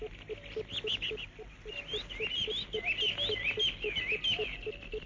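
Birds chirping in quick, short calls through most of the stretch, over a steady low note repeating about three times a second.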